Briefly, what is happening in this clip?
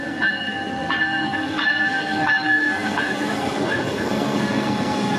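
Amtrak passenger train rolling into the station and passing close by.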